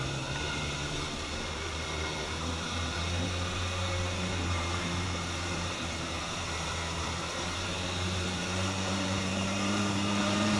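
Kawasaki Jetmate jet boat's two-stroke engine running under way, with water spray and wind rushing past the hull. The engine gets louder and climbs in pitch near the end.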